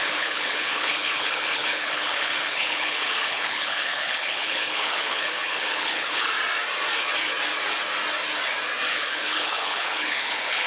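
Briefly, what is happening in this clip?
MHD handheld hair dryer running: a steady rush of blown air with a motor hum underneath.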